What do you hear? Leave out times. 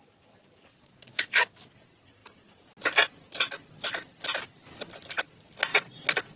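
Kitchen knife chopping fresh coriander leaves on a marble counter.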